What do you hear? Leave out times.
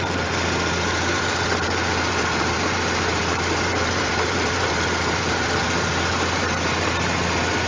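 David Brown 50 crawler's six-cylinder diesel engine running steadily under load while pulling a four-furrow plough.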